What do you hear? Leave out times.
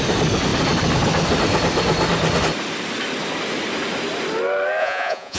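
Steam locomotive sound.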